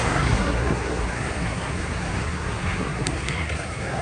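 Wind buffeting the microphone and low rumble while riding a bicycle, loudest at the start and easing after about a second, with faint voices in the background.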